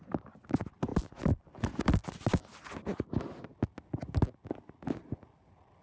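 Handling noise of a phone camera being moved: a string of irregular knocks and rubbing on the microphone, some very loud, which stop about five seconds in, leaving a faint steady hum.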